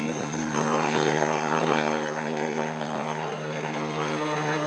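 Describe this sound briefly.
Helicopter running steadily: a loud drone of several steady low tones under a thin, high whine.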